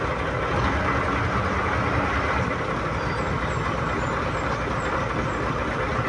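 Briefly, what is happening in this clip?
Engine of a crane truck running steadily while it lifts a crate.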